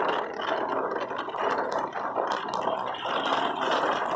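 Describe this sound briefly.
Heavy rain falling on a car's roof and windscreen, heard from inside the car, with many separate drop ticks in the steady wash.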